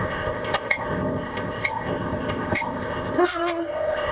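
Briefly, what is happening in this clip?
A light-engine consist of GE diesel locomotives, led by a C44-9W, pulls slowly past with a steady engine rumble while a grade-crossing bell dings evenly.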